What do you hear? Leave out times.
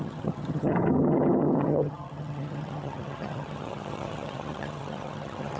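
Sea surf washing against a harbour jetty, with wind buffeting the microphone.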